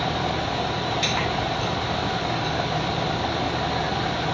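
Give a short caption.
Steady low background hum in a workshop, like a running fan, with a few faint light clicks.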